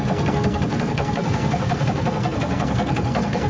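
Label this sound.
boat engine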